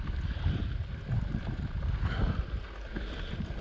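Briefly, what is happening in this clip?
Mountain bike riding a dirt singletrack: wind buffeting the camera's microphone with a steady low rumble, tyre and drivetrain noise underneath, and scattered sharp clicks and rattles from the bike.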